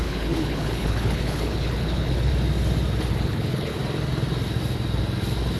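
Steady low rumbling noise with an even hiss over it, without breaks or separate knocks.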